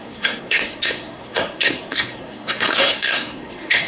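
A deck of cards being shuffled by hand off camera: a quick, irregular run of short papery swishes and slaps, about three a second.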